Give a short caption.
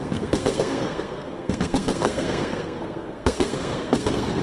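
Aerial fireworks going off in rapid succession: loud, dense crackling and popping of bursting shells.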